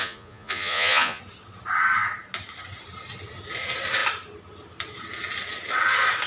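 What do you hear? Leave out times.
Knife blade drawn through a thin sheet of stretched dough and scraping along the stone work surface in short rasping strokes, cutting it into strips.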